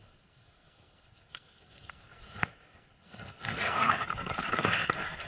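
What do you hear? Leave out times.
A few faint clicks.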